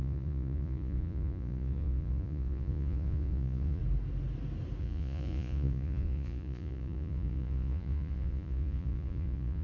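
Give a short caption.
Car driving through city traffic, heard from inside the cabin: a steady low rumble of engine and road noise.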